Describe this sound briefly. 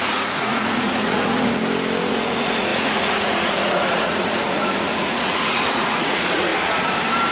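Heavy trucks passing on the road with diesel engine noise and tyre rumble.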